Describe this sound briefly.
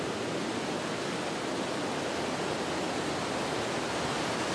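Heavy ocean surf after a storm, breaking and washing in over a rocky, cobbled shore.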